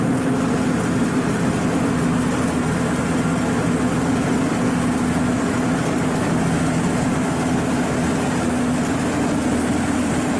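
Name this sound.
combine harvester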